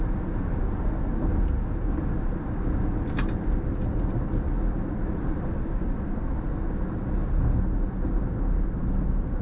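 Steady road noise heard from inside a car cruising on a freeway: engine and tyres on wet pavement. A few brief high clicks come about three and a half seconds in.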